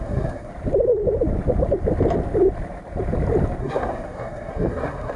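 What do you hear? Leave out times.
Nissan Patrol off-roader's engine revving up and down in several spells as it drives through a flooded stream, with water rushing and splashing.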